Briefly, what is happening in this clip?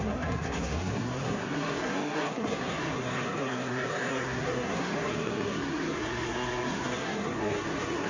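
Lifted Chevy Silverado mud truck's LS V8 revving hard as its tyres spin in deep mud.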